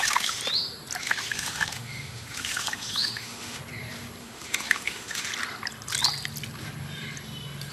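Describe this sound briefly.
Hands washing vegetables in a bowl of water: irregular splashing and sloshing, with water trickling off as they are lifted out.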